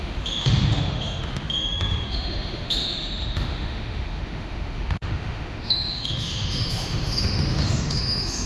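Pickup basketball on a hardwood gym floor: sneakers squeak in short, high-pitched chirps over the thud of the ball bouncing and players' footsteps. The sound cuts out for an instant twice.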